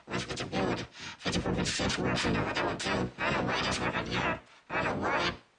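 A person talking in short bursts, with words too unclear to make out. The talk stops about five and a half seconds in, leaving only a faint hiss.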